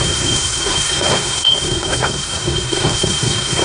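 Tomato, onion and ginger-garlic masala sizzling in a frying pan while a plastic spoon stirs it, with short scrapes and taps against the pan and one sharp knock about one and a half seconds in.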